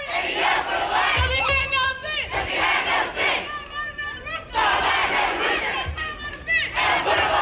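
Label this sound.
cheerleaders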